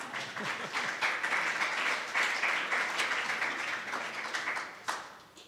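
An audience applauding, a dense patter of clapping that tails off and stops about five seconds in, ending on one last sharp clap.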